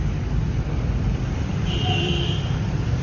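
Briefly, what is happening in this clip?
Steady low outdoor background rumble.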